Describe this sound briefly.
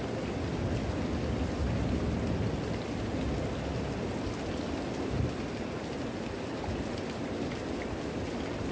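Heavy rain falling steadily on leafy plants, trees and ground, an even hiss that holds at one level throughout.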